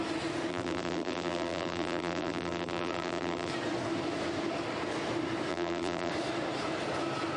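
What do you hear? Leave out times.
Intermodal freight train's loaded trailer and container cars rolling steadily past: a continuous rumble of steel wheels on rail, with a steady droning tone underneath.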